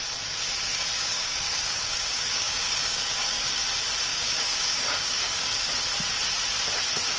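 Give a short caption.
Pork belly and shrimp sizzling in a frying pan as they are stir-fried with chopsticks.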